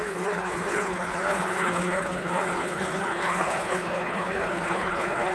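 Motorboat engine running with a steady drone, its pitch wavering slightly up and down.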